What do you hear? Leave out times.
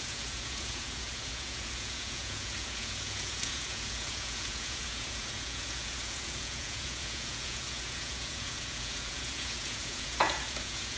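Skirt steak and sliced peppers sizzling on a stainless steel teppanyaki griddle, a steady frying hiss.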